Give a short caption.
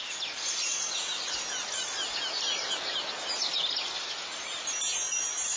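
Chimes tinkling continuously over a soft steady background hiss.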